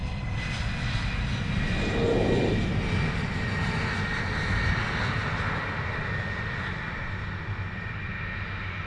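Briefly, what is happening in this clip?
MiG-31's twin turbofan engines running at low power on landing rollout.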